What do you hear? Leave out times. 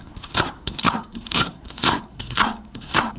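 Chef's knife slicing onion and green onion on a wooden cutting board.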